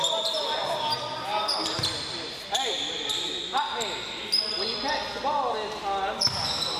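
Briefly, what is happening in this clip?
Players and spectators talking, with a basketball bouncing a few times on a hardwood gym floor, over short high squeaks.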